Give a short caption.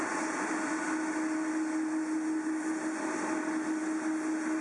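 Boeing 777-200ER's twin jet engines at taxi power as the airliner rolls slowly past close by.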